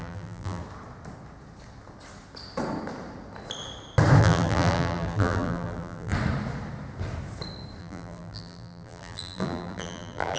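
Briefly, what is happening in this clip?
Volleyball drill on a gym sport court.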